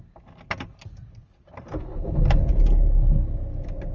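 A few sharp clicks, then the car's 77 kW engine starts about two seconds in, briefly louder before settling into a steady idle.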